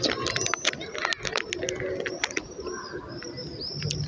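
Plastic gummy-candy bag crinkling as fingers rummage in it, a quick run of crackles through the first couple of seconds. Birds chirp near the end.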